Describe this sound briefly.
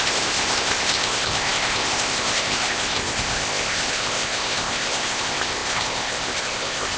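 Steady rain falling on a wet, hard surface: a dense, even hiss of drops.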